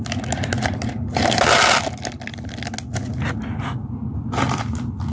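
Plastic candy packet crinkling and small candy-coated pieces clicking into a plastic cup. The loudest rush comes about a second in, with a smaller one near the end.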